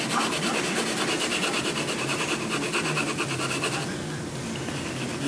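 Rapid back-and-forth scribbling of a drawing tool on paper, like shading or colouring in, which stops about four seconds in.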